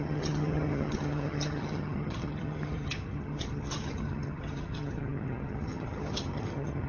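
Close-up eating sounds: chewing, wet lip smacks and scattered mouth clicks as grilled chicken is eaten by hand and the fingers are sucked clean, over a low steady hum.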